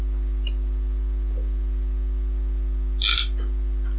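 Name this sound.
cable tie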